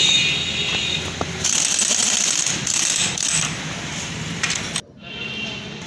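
Pneumatic impact wrench rattling in two short bursts, running down the steering head nut on a motorcycle frame.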